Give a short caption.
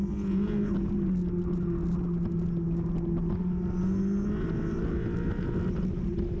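Car engine heard from inside an open-top cockpit, pulling hard at high revs through an autocross course. The engine note dips and climbs several times as the driver lifts and gets back on the throttle between cones.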